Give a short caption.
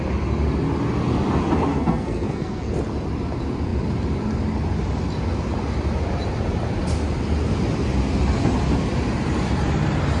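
City street traffic: a steady rumble and hiss of passing vehicles.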